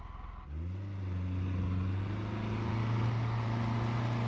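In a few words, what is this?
4x4 engine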